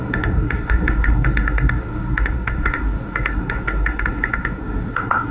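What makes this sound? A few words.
keyboard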